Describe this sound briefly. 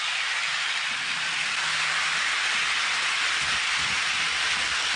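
HO scale model freight train rolling on sectional track, behind a Norfolk Southern ES44AC model locomotive.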